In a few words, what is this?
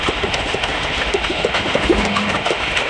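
fishing lure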